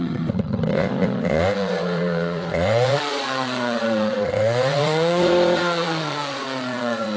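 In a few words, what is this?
motorcycle engine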